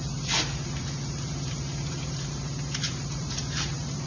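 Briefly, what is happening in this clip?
Tape being pulled off a roll in several short rips.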